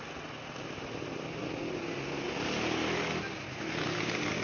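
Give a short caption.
Street traffic heard from a rooftop.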